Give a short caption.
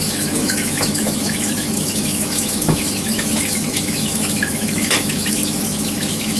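Reef aquarium water circulating: a faint steady trickle over a low hum, with scattered drip-like plinks, a few of them sharper.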